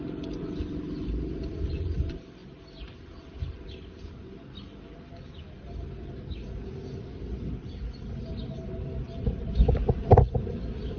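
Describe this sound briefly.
Low road and engine rumble inside a car cabin as it drives slowly along a street, with faint bird chirps from outside. A few sharp thumps come late on, the loudest sounds in the stretch.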